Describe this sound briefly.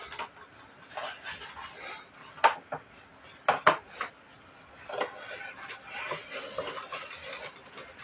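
Wooden drop-dial clock case being handled and turned: scattered faint knocks, clicks and rubbing on wood.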